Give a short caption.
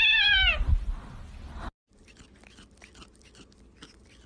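Domestic cat meowing in loud, drawn-out calls that each rise and fall in pitch.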